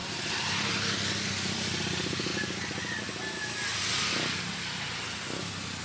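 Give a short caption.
Road traffic passing close by.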